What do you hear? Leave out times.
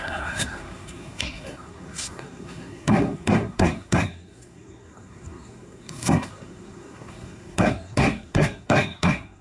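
Cleaver chopping garlic on a thick wooden chopping board.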